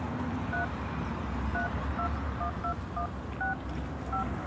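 Touch-tone keypad beeps of a mobile phone as a number is dialed: eight short two-tone beeps at an uneven pace, over a steady low background rumble.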